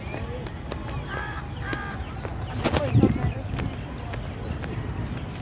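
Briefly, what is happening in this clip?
People talking faintly in the background outdoors, over a steady low rumble on the microphone.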